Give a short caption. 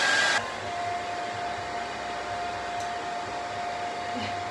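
Handheld hair dryer blowing hair.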